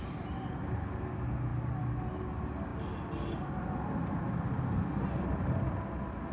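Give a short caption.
Steady low rumble of road traffic and idling engines, heard from inside a car standing in a traffic queue.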